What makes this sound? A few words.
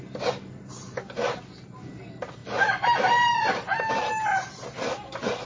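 coconut grater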